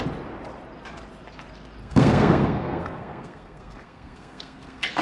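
Two loud explosive blasts about two and a half seconds apart, each echoing away over a second or so. A smaller sharp bang follows near the end.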